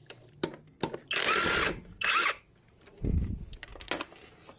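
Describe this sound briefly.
Cordless impact wrench run in several short bursts, loosening the lug nuts on an SUV's rear wheel, with a few dull thumps in between.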